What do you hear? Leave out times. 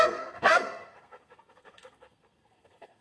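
Labrador barking in short groups of two to four barks.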